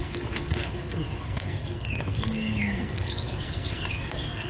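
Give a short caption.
Rustling and clicking as a fish is picked out of a cast net by hand.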